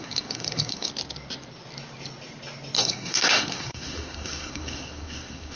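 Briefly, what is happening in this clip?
Small metal parts being handled and fitted by hand: scattered light clicks and clinks of brass fittings, screws and aluminium pieces.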